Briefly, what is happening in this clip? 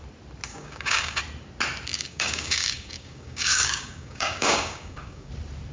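Small plastic containers of glitter flakes and confetti sprinkles being opened, shaken and tapped out over glass trays: a string of clicks, rattles and short sprinkling hisses.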